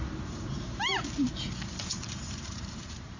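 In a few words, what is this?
toddler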